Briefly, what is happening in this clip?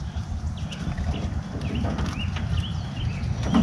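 Rabbits rustling and clicking about a wire-floored hutch as they nibble broccoli leaves, over a low outdoor rumble, with a few faint short bird chirps.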